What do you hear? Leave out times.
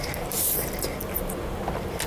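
Close mouth sounds of a person eating instant noodles: wet chewing and lip smacks with many short sharp clicks, and a few longer slurps of noodles.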